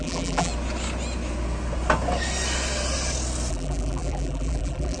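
JCB 3DX backhoe loader's diesel engine running steadily while its backhoe bucket loads soil into a tractor trolley. There is a sharp knock about one and a half seconds in, followed by a short rushing hiss.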